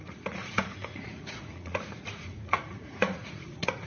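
Stiff maida dough being kneaded by hand in a steel plate: soft slapping and pressing sounds about every half second, over a low steady hum.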